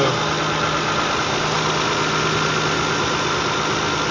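Nissan Laurel's straight-six idling steadily under the open bonnet. It has a slight miss: cylinder 5 is not firing because of a swapped coil-pack harness plug.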